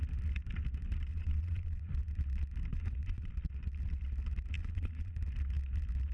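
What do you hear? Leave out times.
Wind buffeting an action camera's microphone on a mountain bike ridden at speed, a steady heavy low rumble, with scattered clicks and rattles from the bike over the rough dirt track.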